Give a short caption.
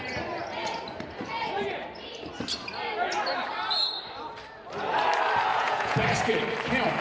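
Live basketball play in a school gym: the ball bouncing on the hardwood floor under overlapping shouts and chatter from players, coaches and spectators.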